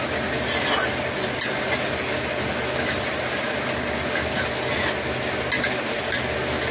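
Vermicelli-coated potato nest shallow-frying in hot oil in an iron kadhai, a steady sizzle, with a metal spatula scraping and clicking against the pan now and then; the sharpest click comes a little over a second in.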